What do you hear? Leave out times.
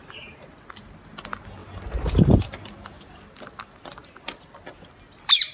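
Rose-ringed parakeets feeding on seed.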